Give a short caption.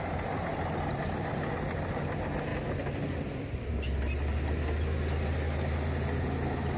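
Heavy diesel engines of earthmoving machines running steadily.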